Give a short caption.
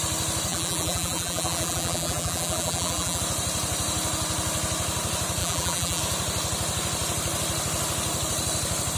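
Single-cylinder diesel engine of a two-wheel hand tractor running steadily while it drives a front-mounted slasher mower through undergrowth.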